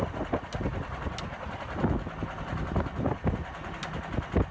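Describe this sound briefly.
Heavy diesel truck engines running under a continuous mechanical rumble, with scattered knocks and clanks throughout.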